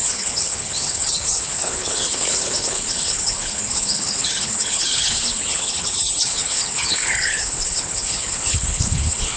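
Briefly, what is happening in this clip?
Steady high-pitched insect trill, cricket-like.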